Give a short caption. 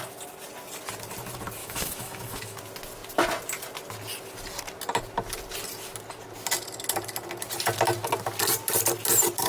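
Scattered metal clicks and clinks of a cylinder head being unclamped from a milling-machine fixture and handled.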